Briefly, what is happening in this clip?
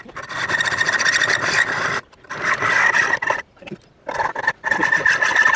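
Small hacksaw cutting through an M8 bolt clamped in a bench vise.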